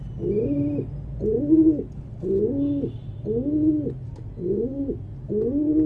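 Domestic pigeon cooing, a steady run of repeated coos a little more than one a second.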